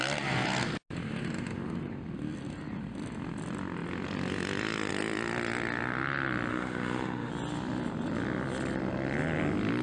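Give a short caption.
Motocross dirt bike engines revving and riding past on a dirt track, the pitch rising and falling with throttle and gear changes. The sound changes abruptly a few times.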